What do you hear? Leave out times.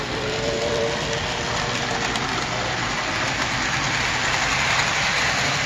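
Brass OO gauge Pennsylvania Railroad E6 model steam locomotive running on track, pulling passenger cars: a steady rolling rattle of wheels on rails with a faint electric-motor whine that wavers in pitch.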